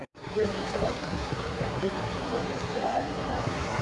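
A brief dropout, then a crowd's overlapping voices over a steady vehicle engine hum and a low rumble.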